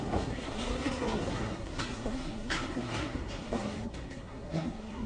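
Steel wheels of a mine cart rolling along rails, a steady rumble broken by irregular clanks and knocks.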